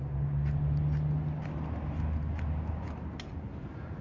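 Ferrocerium fire steel scraped with its striker in about ten quick, uneven strokes, throwing sparks onto Vaseline-soaked cotton wool to light a wood-gas camping stove. A low steady hum sits underneath, fading after about two seconds.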